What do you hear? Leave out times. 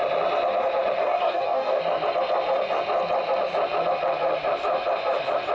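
HO-scale model train running steadily, its wheels rolling on the rails and its motor running, heard close up from on board the train.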